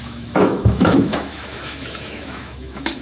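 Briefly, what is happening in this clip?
Hotel room door being opened.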